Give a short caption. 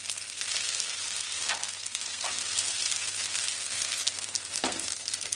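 Cubes of atsuage (thick deep-fried tofu) sizzling steadily in oil in a non-stick frying pan, with scattered taps and scrapes of a spatula as they are turned.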